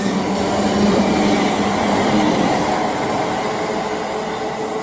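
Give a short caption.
Class 350 Desiro electric multiple unit pulling away past the platform, its traction motors whining and rising in pitch as it gathers speed over the rumble of wheels on the rails.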